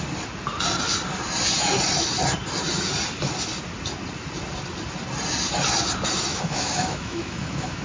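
Black marker pen drawing on sketchbook paper: faint, scratchy strokes of the tip across the page, in a longer stretch from about a half to two seconds in and another about five seconds in.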